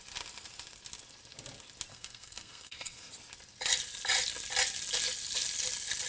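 Cumin seeds frying in hot olive oil in a pan. A faint crackle at first, then a sudden louder sizzle with scattered sharp crackles from about three and a half seconds in.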